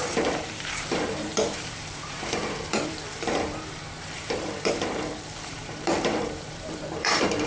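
A steel spoon stirring cooked ridge gourd and moong dal in a metal kadhai, knocking and scraping against the pan about six times, loudest near the end. The food sizzles faintly underneath.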